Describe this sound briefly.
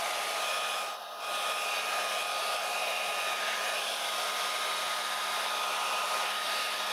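Hair dryer blowing steadily.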